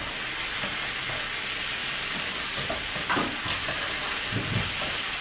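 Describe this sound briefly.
Vegetables and beronok stir-frying in a pan: a steady sizzle.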